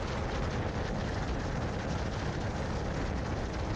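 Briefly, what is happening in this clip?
Westland Sea King helicopter's main rotor and twin turboshaft engines running steadily, heard loud from on board.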